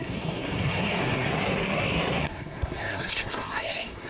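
Road traffic: a motor vehicle's noise swells louder for about two and a half seconds, then cuts off abruptly. Faint voices follow.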